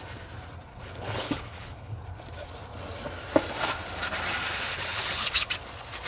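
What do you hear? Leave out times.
Used engine oil trickling in a thin stream from the drained oil pan of a Mercedes M273 V8 into a drain pan.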